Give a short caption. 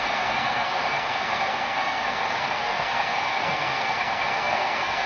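Passenger train running at speed, heard from inside a carriage: a steady rumble of wheels on rails with a constant whine of several held tones over it.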